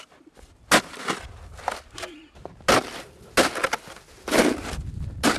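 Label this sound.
snow shovel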